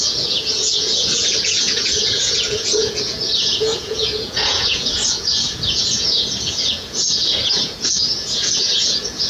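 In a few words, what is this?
birds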